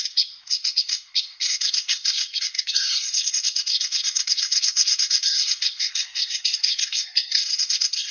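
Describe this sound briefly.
Lure recording of small birds calling, played to draw small birds down for trapping: a dense, unbroken chatter of rapid, high, squeaky chirps that keeps on without pause.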